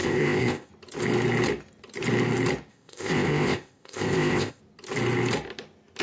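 An old Cuisinart food processor pulsed about seven times, roughly once a second, each burst the motor spinning up and the blade chopping chilled butter into flour and salt. This is the cutting-in stage of a pie crust, pulsing until the butter is the size of peas.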